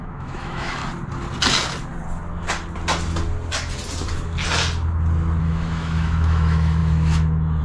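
A plastic spatula scrapes and smears waterproofing compound over a wall around tap fittings, with a few short scraping strokes in the first half. A steady low engine drone builds under it and carries on through the second half.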